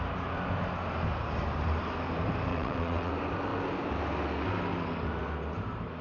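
A John Deere farm tractor's diesel engine running steadily as it tows a canoe over snow, with a steady rushing noise over the engine.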